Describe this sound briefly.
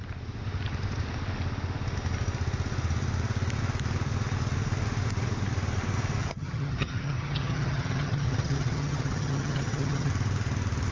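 Motorcycle engine running steadily while riding.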